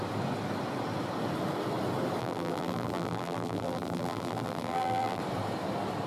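Model train running along the layout's track close by, over a steady background of hall noise. A short high tone sounds once, about five seconds in.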